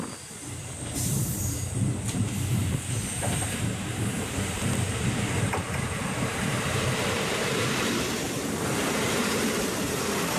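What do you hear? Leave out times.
KiHa 183 series diesel express train 'A-So-Boy!' pulling into a station: its engines and wheels run past close by as it brakes to a stop.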